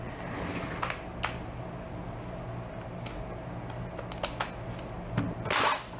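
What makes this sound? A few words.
cordless driver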